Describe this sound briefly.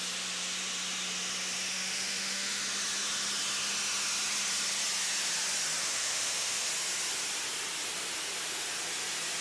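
Pro stock semi truck's turbocharged diesel engine run flat out, pulling a sled.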